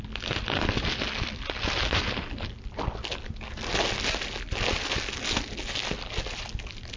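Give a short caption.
Plastic bubble wrap being unwrapped and crumpled by hand: irregular crinkling and crackling.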